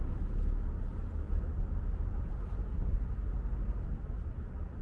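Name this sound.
ferry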